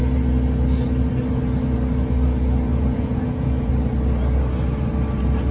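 Steady low engine drone and rumble of a moving motor vehicle, with a constant hum and no change in pitch.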